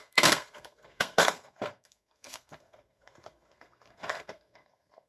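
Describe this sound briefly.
Clear plastic blister tray and packaging of a Nendoroid figure crackling and crinkling as hands pull an accessory out.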